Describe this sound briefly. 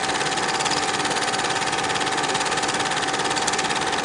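Super 8 film projector running: a steady mechanical whir with a constant hum over hiss.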